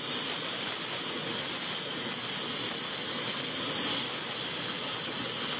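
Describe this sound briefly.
Gas torch flame hissing steadily while it heats the edge of a steel hammer for brazing on a hard-facing alloy cord.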